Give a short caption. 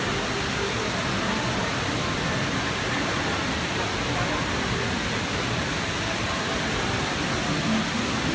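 The Dubai Mall's indoor waterfall, water sheeting down a tall wall into a pool, giving a steady, even rush of falling water.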